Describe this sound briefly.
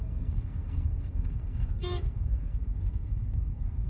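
Steady road and engine rumble inside a Toyota Innova's cabin on a dirt road.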